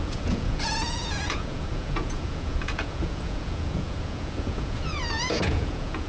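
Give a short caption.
A door opening and closing on a squeaky hinge.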